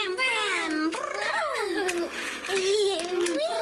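A high-pitched voice imitating car engines, a 'brum' hum that glides up and down in pitch without words, with a few light clicks of plastic toy cars on a wooden floor.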